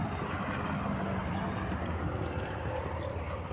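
Steady outdoor background noise with a low rumble and a few faint ticks.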